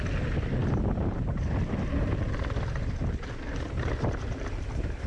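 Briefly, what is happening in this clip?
Wind rushing over the camera microphone while a mountain bike rolls fast over loose gravel, with tyres crunching and frequent rattles and knocks from the bike over bumps.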